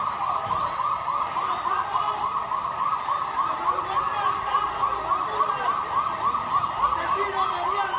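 Police vehicle siren on a fast yelp, sweeping up and down about four times a second without a break.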